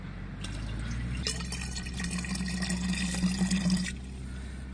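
Water poured from a small copper cup into the narrow neck of an earthenware jug. It splashes and gurgles for about two and a half seconds, then stops abruptly.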